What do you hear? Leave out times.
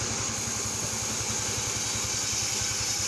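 Sawmill band saw running and ripping a plank of albasia (sengon) wood, over the steady drone of the machine's drive and a steady high whine.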